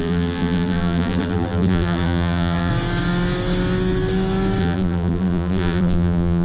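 Race car engine running at high revs under hard acceleration, its pitch dipping and climbing again at gear changes about one and a half seconds in and near the end.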